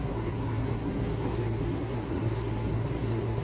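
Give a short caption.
Steady low hum and drone of a grocery store's background machinery, with a faint thin high tone and a few light clicks.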